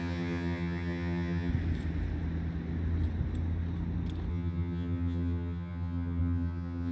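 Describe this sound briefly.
A Norfolk Southern diesel freight train running by with a steady low rumble.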